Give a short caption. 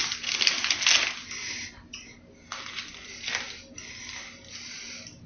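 Eating and food-handling noises: chewing and rustling of a burger and a fried chicken sandwich, heard as a few irregular crunching, rustling bursts.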